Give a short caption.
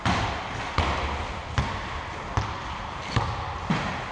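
A basketball being dribbled on a hard court floor.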